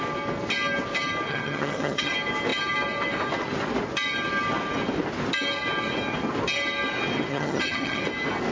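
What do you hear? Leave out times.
Steam whistle of Tweetsie Railroad No. 12, a narrow-gauge 4-6-0 steam locomotive, sounding one long loud blast of a multi-note chord that dips briefly a few times as the cord is worked.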